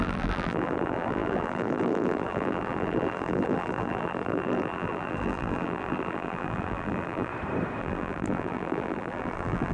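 Jet airliner engines running, a rumbling roar with a faint high whine that slowly falls in pitch.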